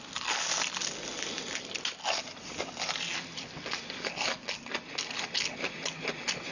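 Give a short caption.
Close-miked crunching and chewing of a deep-fried breaded pork cutlet, its crisp crust crackling sharply bite after bite.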